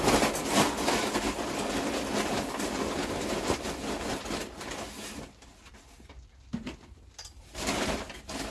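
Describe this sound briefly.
Sandy grit being sieved through a mesh chip-basket sieve into a plastic bucket: a dense gritty rattle of stones on mesh and plastic.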